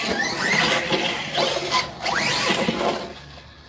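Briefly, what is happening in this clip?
Electric RC cars' motors whining up in pitch again and again as they accelerate.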